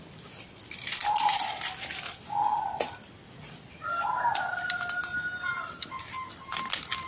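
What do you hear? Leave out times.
Chickens clucking and a rooster crowing, with sharp snips and rustles of pruning shears cutting dragon fruit from the cactus stems, over a steady high-pitched tone.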